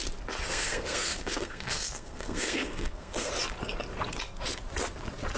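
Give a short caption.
Close-miked eating of roast chicken crusted with chili flakes and sesame: irregular biting, crunching and wet chewing.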